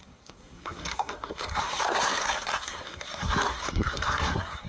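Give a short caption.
Legs wading through shallow lake water.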